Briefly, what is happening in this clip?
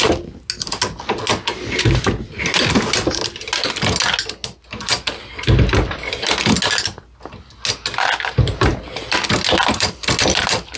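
Rifle brass being decapped on a reloading press with an FW Arms decapping die: irregular metallic clicks and clinks of brass cases being handled and dropped among other cases, with a few duller thuds from the press stroke as spent primers are punched out.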